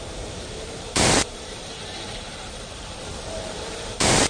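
Steam train running with a steady low rumble, broken twice, about three seconds apart, by short loud bursts of hiss.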